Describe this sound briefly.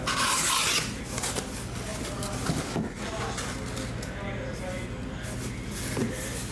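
Cardboard shipping case rubbing and scraping as it is opened and slid up off a stack of sealed trading-card boxes.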